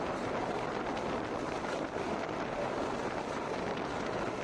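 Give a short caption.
Steady rushing wind and rolling wheel-on-rail noise from a moving passenger train, heard at an open carriage doorway, with wind buffeting the microphone.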